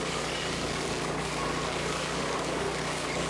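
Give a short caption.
Stump grinder running steadily under power, its engine drone overlaid with a dense noisy grinding hiss.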